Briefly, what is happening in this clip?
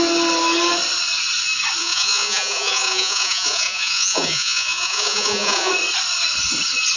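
Small caged songbirds chirping.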